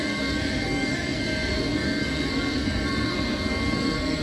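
Steady machinery hum with several constant whining tones layered over it, even in level throughout.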